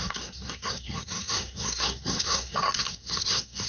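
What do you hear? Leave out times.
Stone roller of a sil-batta rubbed back and forth over a flat grinding stone, crushing herbs and spices into a wet green paste.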